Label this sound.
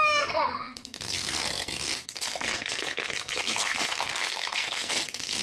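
plastic packaging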